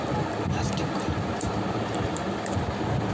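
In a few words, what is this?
handling noise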